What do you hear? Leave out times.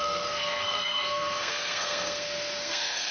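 Steam locomotive SP&S 700 venting steam around its running gear and cylinders in a loud, steady hiss.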